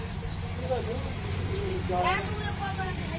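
Steady low hum of an engine running at idle, with people's voices over it.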